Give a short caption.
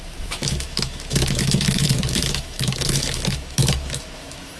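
Typing on a computer keyboard: quick runs of key clicks.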